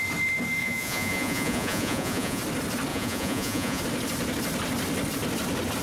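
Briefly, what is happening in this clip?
Small C2-class narrow-gauge steam locomotive hissing steam from around its cylinders as it starts moving.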